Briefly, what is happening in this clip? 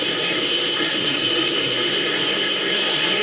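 Electric linear actuator of a homemade patient lift running steadily, its motor and gearing giving a whirring hum as it raises the boom arm through its range of motion.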